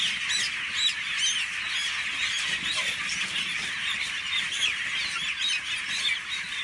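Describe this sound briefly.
A large flock of young chickens in a crowded pen peeping all at once: a dense, continuous chorus of short, high chirps.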